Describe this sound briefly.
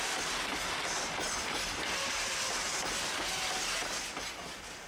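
Freight train of open-top gondola wagons rolling past close by on a curved track, the wheels clattering on the rails.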